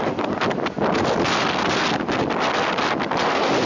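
Wind buffeting the microphone: a loud, steady rush of noise.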